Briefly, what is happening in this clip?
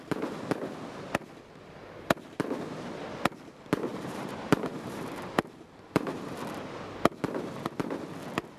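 Bright Star 'Satanic Desecration' 200-shot barrage firework cake firing.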